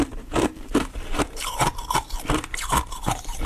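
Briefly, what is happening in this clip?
Ice pieces frozen with basil seeds scraping and clicking against one another and the bowl as fingers pick through them: a dense, continuous run of crackly clicks and scrapes.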